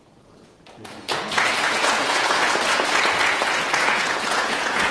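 Audience applause: a few scattered claps about half a second in, then the whole hall breaks into steady clapping.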